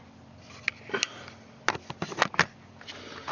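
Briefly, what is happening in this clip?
A series of irregular sharp clicks and knocks, about eight in all, with a few short scrapes in between.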